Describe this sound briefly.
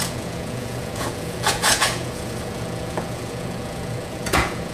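Irregular light clicks and knocks of small metal and plastic parts being handled, as a tourniquet machine's valve block and wire connectors are worked on and refitted.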